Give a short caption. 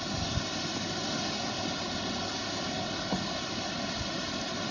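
John Deere combine harvester running steadily while cutting grain.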